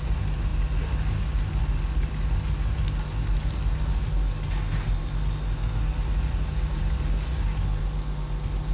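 Steady low hum of running equipment, with a faint steady higher tone above it and a few faint ticks.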